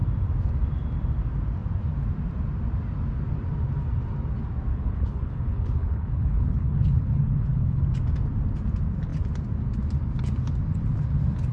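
A cat chewing and licking food from a plate: small quick clicks, thickening from about four and a half seconds in, over a steady low rumble of traffic.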